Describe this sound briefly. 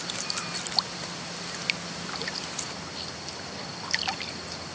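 Water dripping and trickling at a kayak.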